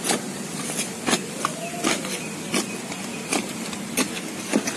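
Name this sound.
digging tool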